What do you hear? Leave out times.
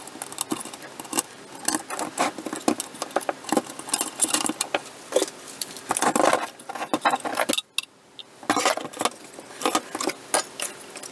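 Hands handling the plastic housing, ribbon cables, connectors and air tubing of a Critikon Dinamap patient monitor during reassembly, sped up: a dense run of quick clicks, rattles and scrapes.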